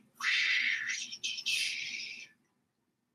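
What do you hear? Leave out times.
Felt-tip marker squeaking and scratching on flip-chart paper while writing.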